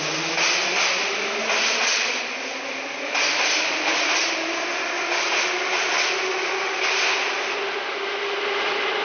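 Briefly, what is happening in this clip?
Blue 81-717/714 metro train pulling out of the platform.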